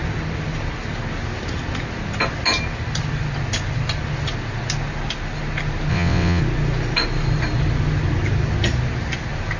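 Metal utensils clinking and scraping against the aluminium foil pot of a self-heating hotpot while the noodles are stirred and lifted, as a series of sharp clinks. The loudest comes about two and a half seconds in. A steady low hum runs underneath.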